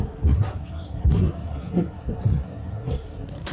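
Hong Kong's Peak Tram, a 1989 fifth-generation cable-hauled funicular car, heard from inside as it climbs. It rumbles along the track with irregular knocks and rattles about every half second to second, over a faint steady whine.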